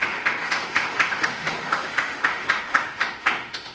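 A small group applauding, with one clapper close to the microphone standing out at about four claps a second; the clapping dies away near the end.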